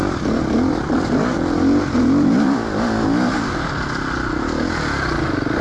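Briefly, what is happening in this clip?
Enduro dirt bike engine being ridden hard, its revs rising and falling constantly as the throttle is opened and closed.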